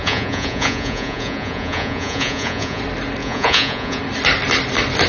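A deck of oracle cards shuffled by hand: soft flicks and rustles of card against card, sparse at first and coming faster and louder from about two-thirds of the way in.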